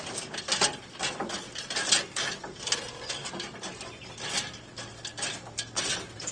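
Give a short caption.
Lit charcoal briquettes tumbling out of a metal chimney starter onto a grill's charcoal grate, clinking and rattling, with the metal chimney scraping and knocking against the grill. The clatter is irregular and comes in louder spells.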